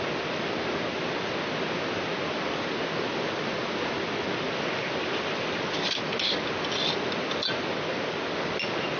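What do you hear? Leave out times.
Steady rushing of a river running high after heavy rain.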